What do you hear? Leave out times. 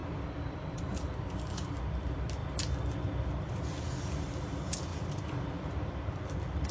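Light, scattered clicks and taps of garlic cloves being peeled and handled on a cutting board.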